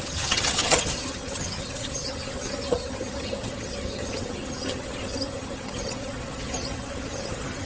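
Many Korean native honeybees (Apis cerana) buzzing around a wooden box hive as it is handled: a steady drone with single bees flitting past, and a light knock or two from the wooden boxes.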